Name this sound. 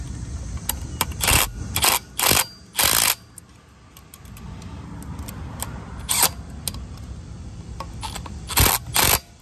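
impact driver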